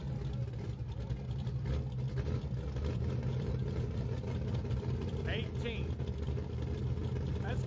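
Engines of small-tire drag cars idling at the starting line: a loud, steady low rumble.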